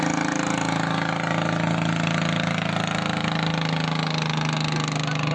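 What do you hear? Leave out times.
Engine running steadily at a constant speed, a low even drone that does not change.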